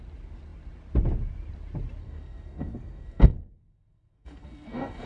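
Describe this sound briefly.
Knocks, thuds and rustling inside a parked car as a person gets in, over a steady low rumble.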